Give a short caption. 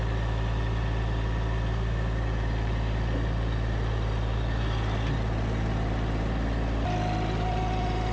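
An engine running steadily at an even speed.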